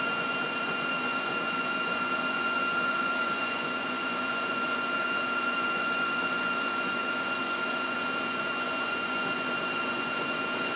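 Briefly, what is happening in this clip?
Heidelberg Saphir HiRes film scanner's tray drive motor pulling the negative tray into the scanner.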